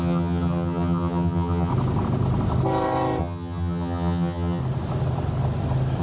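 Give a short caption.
Diesel locomotives at the head of a freight train running under power as they approach, a steady engine drone that grows gradually louder.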